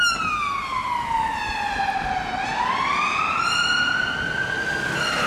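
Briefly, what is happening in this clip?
Police car siren on a slow wail.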